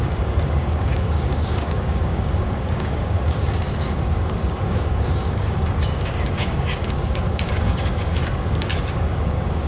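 Small sharp clicks and light scraping from the plastic segments of a 3D-printed folding yardstick as its friction hinges are folded one after another into a stack. The clicks come in quick clusters, thickest in the second half.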